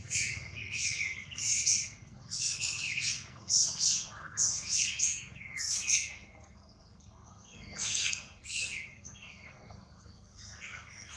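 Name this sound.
bird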